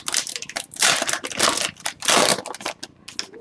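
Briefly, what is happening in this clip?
Foil trading-card pack wrapper being torn open and crinkled.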